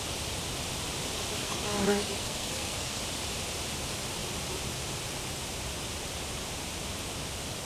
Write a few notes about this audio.
The sounds of a sunny afternoon in the Chengwatana State Forest